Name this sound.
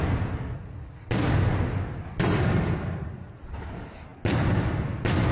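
fireworks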